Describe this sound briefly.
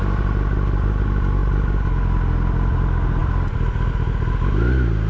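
Kawasaki ZX-10R inline-four running through an Austin Racing aftermarket exhaust, its revs rising and falling as it is ridden.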